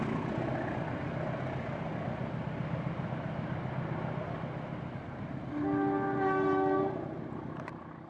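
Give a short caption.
A passenger train's coaches rumbling along the rails.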